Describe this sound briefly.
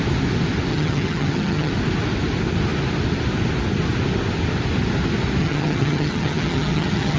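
Waterfall of the Big Sioux River: a steady, deep rush of whitewater pouring over rock cascades and rapids.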